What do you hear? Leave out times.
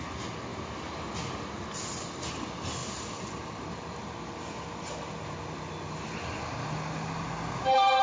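Fire apparatus pulling out on a call: engine rumble.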